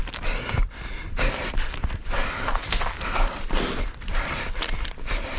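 An orienteer panting hard while running, with irregular running footsteps and rustling close to a head-mounted camera's microphone.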